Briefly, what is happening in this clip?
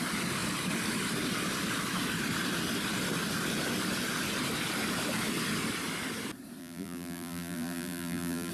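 Rushing water of a waterfall running over rock into a pool, a steady noise.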